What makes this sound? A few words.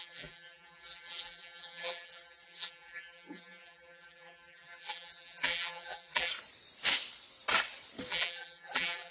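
hoe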